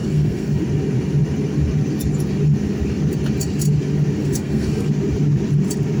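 Steady low rumble and hum inside a jet airliner's cabin as the plane taxis.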